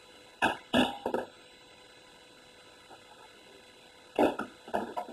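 Small thrown objects landing with light knocks and bounces on a cardboard box and the floor around a cat. There is a quick run of three knocks about half a second in, and another run of three or four near the end.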